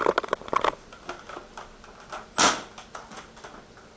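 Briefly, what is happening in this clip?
Toy Nerf dart blaster being handled: short bursts of plastic clicking and clattering with a few single sharp clicks in between.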